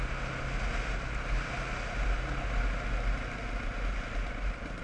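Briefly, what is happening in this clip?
Quad bike's single-cylinder engine running at a steady cruise.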